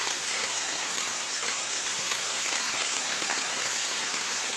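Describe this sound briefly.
Heavy rain falling steadily on leafy vines and foliage.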